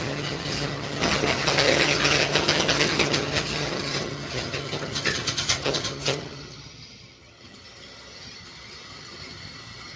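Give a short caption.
Steel wheels of freight wagons rolling along the rail right beside the microphone, a continuous rumble with many metallic clicks.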